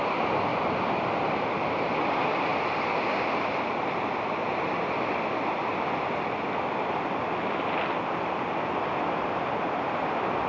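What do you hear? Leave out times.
Steady rushing wash of sea surf, an even noise with no breaks.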